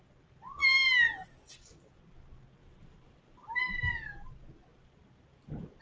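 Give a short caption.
A kitten meowing loudly and repeatedly.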